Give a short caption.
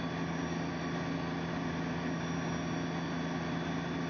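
Fire engine's motor running steadily at raised revs to drive its fire pump during a pump test: a loud, even drone with a few high, steady whining tones over it and no change in pitch.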